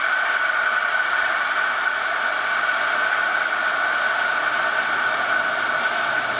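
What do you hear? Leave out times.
Air escaping from a motorcycle tire's valve stem as the valve core is unscrewed. First come short spurts of hiss.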